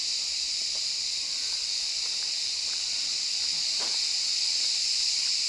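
Chorus of cicadas: a steady high-pitched buzz without a break.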